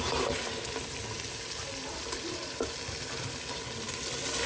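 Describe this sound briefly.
Beef and spices bhuna-frying in a stainless steel pot, sizzling steadily while a slotted steel spatula stirs and scrapes against the pot.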